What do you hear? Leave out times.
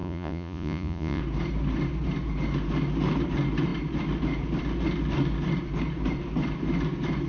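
Metal shopping trolley being pushed along a hard floor, its wheels rumbling steadily and its wire basket and the goods inside rattling and clicking.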